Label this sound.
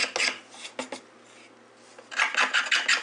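wood scraper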